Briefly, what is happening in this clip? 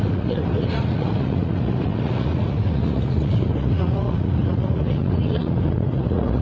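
Small motorcycle engine running steadily at cruising speed, with wind rushing over the microphone.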